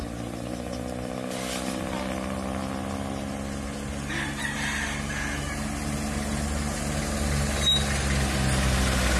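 Passenger jeepney's diesel engine running steadily as it drives up the road toward the listener, its drone growing gradually louder.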